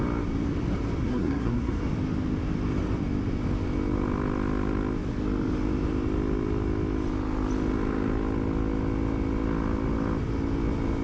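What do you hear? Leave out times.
Honda CRF300L single-cylinder engine with an aftermarket exhaust, ridden on the road: its note rises and falls with throttle and gear changes.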